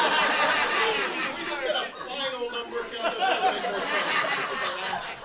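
A live theatre audience laughing and reacting, many voices overlapping at once.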